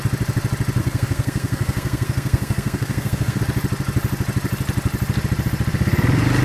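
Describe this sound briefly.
ATV engine running at low speed.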